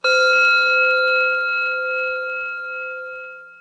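A meditation bell struck once, a quarter second in, ringing with a clear, steady tone and overtones that fade away over about three and a half seconds. It marks the close of the meditation.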